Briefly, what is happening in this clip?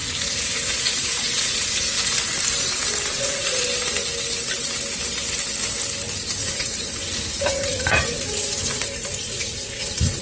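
Lamb chops sizzling in a ridged grill pan, a steady frying hiss, with a few sharp clacks of metal tongs as the chops are turned and lifted out.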